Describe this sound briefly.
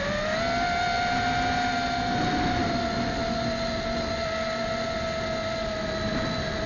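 Martian 2 quadcopter's electric motors and propellers whining steadily.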